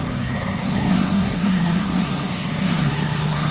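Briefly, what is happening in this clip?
A Honda HT3813 lawn tractor's 13 hp two-cylinder liquid-cooled engine running steadily, just after starting.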